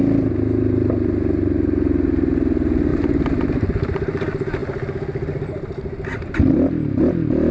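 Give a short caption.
Asian Beast 250 dirt bike's engine running loud under way, the exhaust note steady with small throttle changes.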